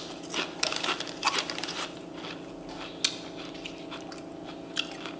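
A person crunching and chewing tortilla chips: dense crunches for the first two seconds or so, then only a few scattered crunches, with a steady low hum underneath.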